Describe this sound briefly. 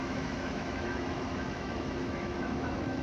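Trenitalia Frecciabianca electric train running in along the platform track: a steady rolling rumble with a steady electric hum over it.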